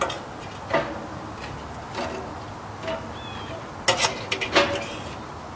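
Irregular sharp knocks and clicks of split kindling being set into and shifted around the steel firebox of a Camp Chef Alpine wood stove while the fire is lit, with a quick cluster of knocks about four seconds in.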